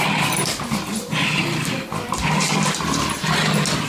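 Dogs growling in repeated rough bursts, about once a second, during a rough play-fight over a toy.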